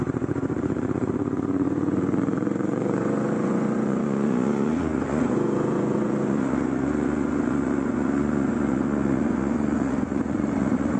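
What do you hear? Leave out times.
Triumph Scrambler 1200 XE's 1200 cc parallel-twin engine pulling the bike along, its pitch climbing under throttle and dropping back at each gear change or roll-off, several times over, with steady wind and road noise underneath.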